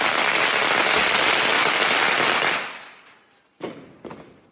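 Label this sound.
firecrackers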